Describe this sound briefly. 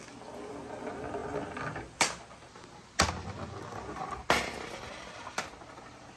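A single ball rolling along a wet, perforated board track with wooden rails.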